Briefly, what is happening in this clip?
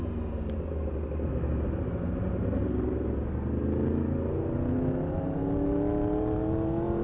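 Motorcycle engine under way, speeding up and backing off over and over so its pitch climbs and drops.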